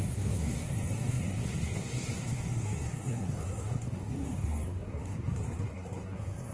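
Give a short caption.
Passenger train running, heard from inside the carriage: a steady low rumble of the wheels on the track, with a thin high-pitched whine through about the first two-thirds.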